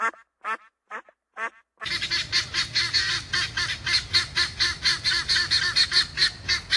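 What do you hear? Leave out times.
Ruddy shelduck calling.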